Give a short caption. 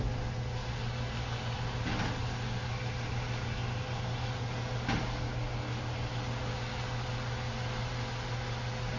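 Diced chicken sizzling in a frying pan over a steady low hum, with a few light knocks as it is stirred.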